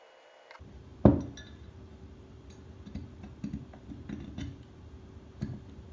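Small metal parts of a Steyr AUG being handled: one sharp clink about a second in, then a scattering of lighter taps and clicks.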